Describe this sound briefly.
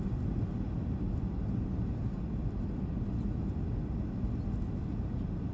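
Cabin noise inside a Boeing 737-300 on approach: a steady low rumble of its CFM56 engines and the airflow over the airframe.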